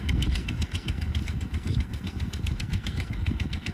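Small motorcycle engine idling faintly, a steady ticking about seven times a second over a low rumble.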